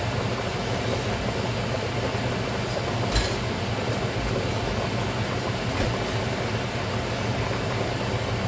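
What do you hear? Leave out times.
Steady whir of a kitchen vent fan with a low hum, over a pot of pasta water at a rolling boil.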